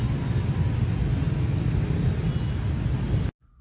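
Dense road traffic, mostly motorcycles with some cars, giving a steady low engine noise that cuts off suddenly about three and a half seconds in.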